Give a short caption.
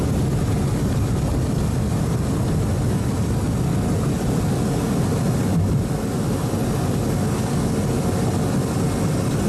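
Boeing 717 jet engines at takeoff thrust, heard from inside the cabin as a steady, unbroken noise with a faint hum, as the airliner lifts off and climbs.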